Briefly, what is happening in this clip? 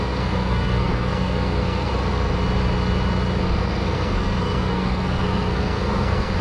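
Kubota tractor's diesel engine running steadily under load as it hauls a trailer heaped with soil up a sandy track.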